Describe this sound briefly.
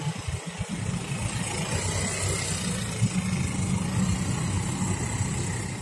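Motorcycles, cars and a truck driving past with their engines running.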